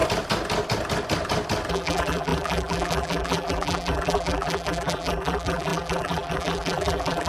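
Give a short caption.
Brother Innov-is computerised embroidery machine stitching out a design: fast, even needle strokes over a steady motor hum.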